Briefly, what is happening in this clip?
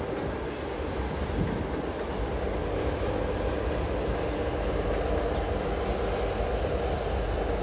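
Double-stack intermodal freight train rolling across a steel truss bridge.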